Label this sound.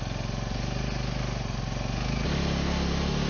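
motorcycle engine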